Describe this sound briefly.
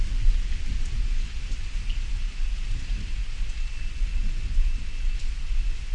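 Rain hissing steadily over a low, rolling rumble of thunder.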